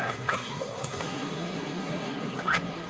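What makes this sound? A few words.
toddler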